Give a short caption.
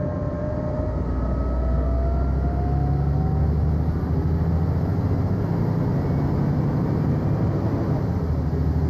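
Volvo B7LA articulated city bus running, a steady engine drone with a whine that drifts slowly in pitch.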